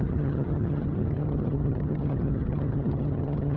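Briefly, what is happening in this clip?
Steady rushing noise of wind on the microphone and tyre roar from the Kugoo G-Booster electric scooter's knobbly tyre rolling on tarmac.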